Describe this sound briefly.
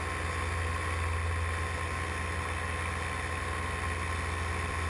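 Paramotor engine and propeller running steadily in flight, with wind rushing past the microphone.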